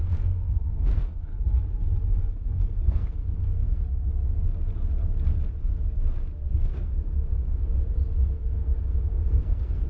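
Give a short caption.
Airbus A380 cabin noise on final approach: a steady deep rumble, with a faint whine that slides slowly down in pitch.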